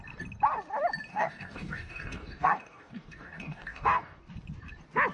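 Hunting dogs barking and yelping in short calls, about one every second, some in quick pairs, at a shot wild boar.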